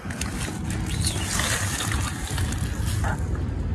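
Water splashing and trickling, with a louder hiss for about a second near the middle, over a low wind rumble on the microphone.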